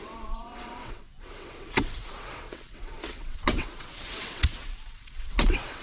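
Oil palm pruning chisel (dodos) on a long pole striking frond bases: four sharp knocks, spaced a second or two apart.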